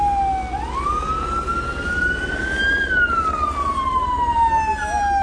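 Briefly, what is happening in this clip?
Police car siren on a slow wail.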